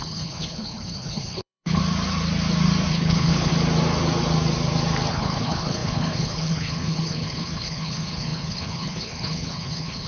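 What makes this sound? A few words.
insects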